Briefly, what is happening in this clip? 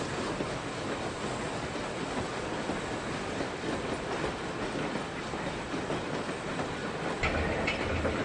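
A train running on rails.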